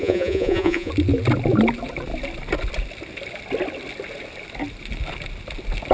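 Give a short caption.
Underwater sound of sea water surging among rocks: irregular gurgling swells.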